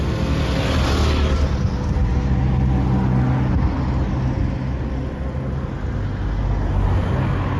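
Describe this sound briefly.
Motorcycle riding past close by.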